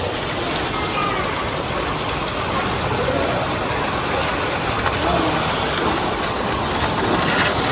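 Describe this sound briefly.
Steady splashing and trickling of running water in a model railway's pond, with distant voices murmuring.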